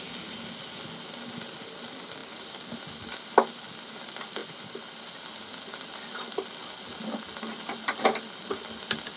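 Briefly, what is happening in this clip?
Chopped vegetables sizzling in a frying pan as they are stir-fried with chopsticks, with short clicks of the chopsticks against the pan now and then.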